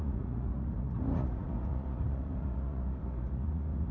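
C7 Corvette Stingray Z51's 6.2 L LT1 V8 heard from inside the cabin through an AWE off-road X-pipe exhaust that deletes the secondary catalytic converters. It gives a steady, deep exhaust drone while driving, with one brief louder blip about a second in.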